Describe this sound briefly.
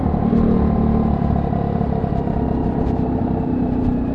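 Honda C70's single-cylinder four-stroke engine running through a banana-style 'pisang' exhaust.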